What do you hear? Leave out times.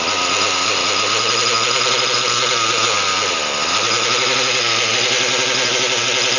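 OS .61SX two-stroke glow engine of a Baron α.60 model helicopter running after fifteen years unused.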